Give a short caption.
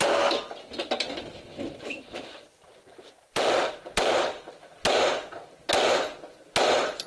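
Open-division competition pistol with a red-dot sight fired rapidly in three strings.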